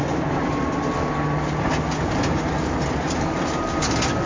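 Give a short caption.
Mitsubishi Lancer Evolution rally car's turbocharged four-cylinder engine under hard acceleration on gravel, heard from inside the cabin.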